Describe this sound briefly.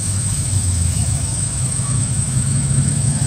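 Steady high-pitched insect drone, with a few faint small ticks as the wire snare is worked into the bamboo pole.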